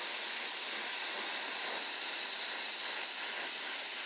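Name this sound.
torch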